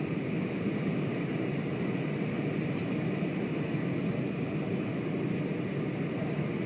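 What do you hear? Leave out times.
Steady engine and airflow noise inside a jet airliner's cabin, heard from a seat over the wing, as the aircraft descends on approach with its flaps extended.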